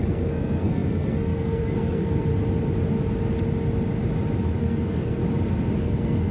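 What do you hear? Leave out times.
Airbus A319 cabin noise on approach with flaps extended: a steady roar of engines and airflow, with a constant hum running through it.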